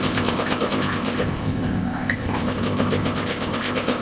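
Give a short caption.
A black domestic sewing machine stitching cloth, the needle running fast and evenly in a rapid clatter of stitches.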